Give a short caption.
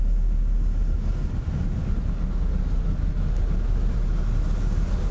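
Car ferry's diesel engines giving a deep, steady exhaust rumble from the funnel, with wind on the microphone.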